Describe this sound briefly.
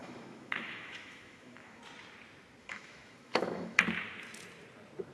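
Billiard shot on an Italian five-pin table: sharp clicks of the cue tip and of balls knocking together.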